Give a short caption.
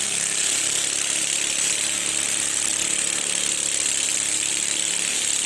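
Small garden tractor engine running steadily under load while pulling a weight-transfer sled.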